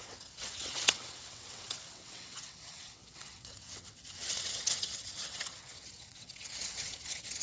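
Dry fallen leaves and pine needles rustling and crackling as they are pushed aside by hand, with a single sharp crack about half a second in.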